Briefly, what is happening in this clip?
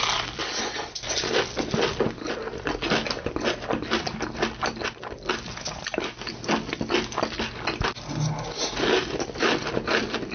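Close-miked chewing of big mouthfuls of cheesy pizza and bread: a constant, irregular crackle of crunching and wet mouth clicks.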